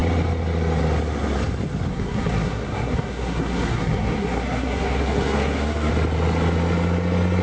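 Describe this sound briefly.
Caterpillar 3306B six-cylinder turbo diesel of a Joy 850 cfm air compressor running under load.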